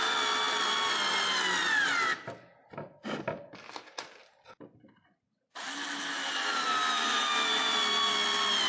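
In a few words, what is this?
cordless screwdriver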